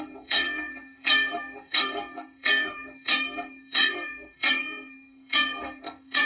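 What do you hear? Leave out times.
Union Switch & Signal (US&S) teardrop electromechanical railroad crossing bell ringing.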